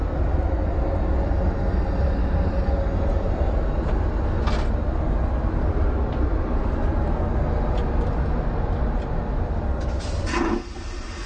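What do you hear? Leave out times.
Steady low roar of a jet airliner's cabin noise in flight, heard from inside the cabin.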